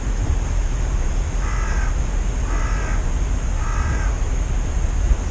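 A crow cawing three times, about a second apart, over a steady low rumble.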